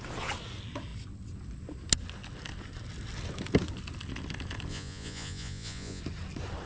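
Baitcasting fishing reel during a cast: a short whir as the line pays out from the spool about half a second in, then a few sharp clicks from the reel over a steady low rumble.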